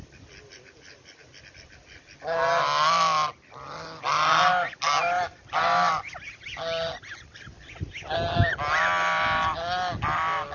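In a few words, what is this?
goose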